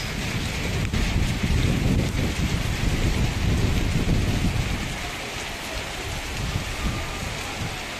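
Hail and heavy rain falling together, a dense steady hiss of stones and drops hitting the ground, with an uneven low rumble underneath.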